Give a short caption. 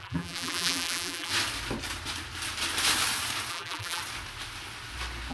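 Plastic bag and crumpled brown packing paper rustling and crinkling as hands dig through a cardboard box.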